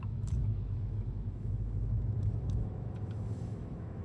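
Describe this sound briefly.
Steady low rumble of a car driving at road speed, engine and tyre noise heard from inside the cabin.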